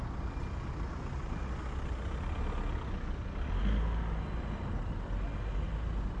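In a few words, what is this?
crossing signal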